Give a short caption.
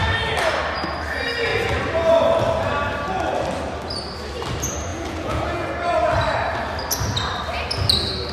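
Basketball game in a gym: a basketball bouncing on the hardwood floor, sneakers squeaking, and players calling out, all echoing in the large hall.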